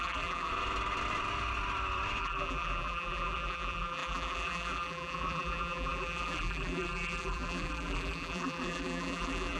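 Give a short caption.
Dirt bike engine running under way on a dirt track, rising and falling in pitch a few times as the throttle is opened and closed.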